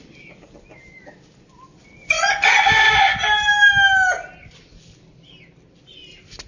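A rooster crowing once, a long call of about two seconds starting a little over one and a half seconds in and dropping in pitch at its end. Hens cluck softly with short calls before and after it.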